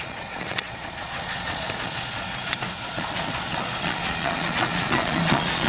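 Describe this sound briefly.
BR Standard Class 4 2-6-4T steam tank locomotive, with its coaches, approaching and running past close by, growing louder as it nears, with many sharp clicks from the wheels and train.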